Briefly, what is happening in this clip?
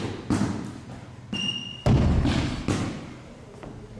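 Sharp thuds and slaps from a Southern Praying Mantis kung fu form.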